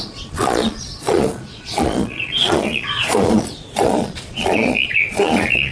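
A cow being milked by hand into a steel bucket already partly full of milk: regular squirts of milk hitting the pail, about three every two seconds. Birds chirp over it about halfway through and again near the end.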